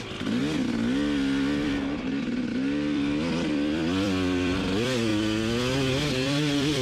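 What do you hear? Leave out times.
Dirt bike engine running.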